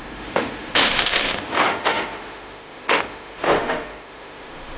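Handling noises: a few short bursts of rustling and crinkling with a couple of sharp clicks, as a picture frame and the things beside it on the bed are picked up and moved.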